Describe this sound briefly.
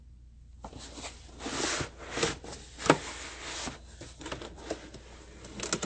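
Cardboard shipping box being handled and emptied: flaps lifted, the box tipped over and the foam-packed inner box slid out, with scraping, rustling and a few sharp knocks.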